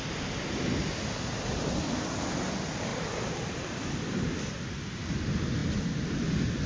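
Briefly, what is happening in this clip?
Ocean surf washing on the shore, with wind buffeting the microphone in a low rumble.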